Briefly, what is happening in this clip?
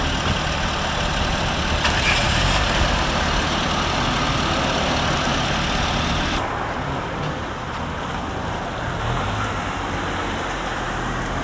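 Steady car engine and road traffic noise.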